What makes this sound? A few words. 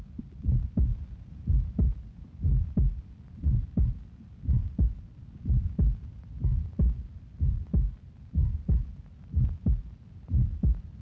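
thumping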